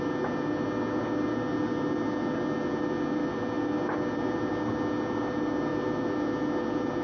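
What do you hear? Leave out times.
A steady hum made of several fixed tones over a light background hiss.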